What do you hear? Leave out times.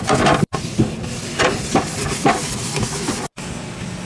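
Crinkly plastic chip bags being handled and packed tightly into a drawer, over a steady low hum.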